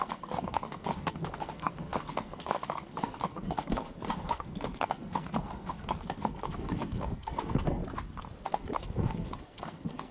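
Shod hooves of several ponies clip-clopping on a tarmac lane, a dense, uneven run of hoof strikes. The hoofbeats get quieter near the end.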